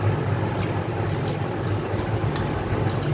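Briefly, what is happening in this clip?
Two people eating rice and mutton curry with their hands: faint scattered clicks of chewing and mouth sounds, and fingers wiping over ceramic plates, over a steady low room hum.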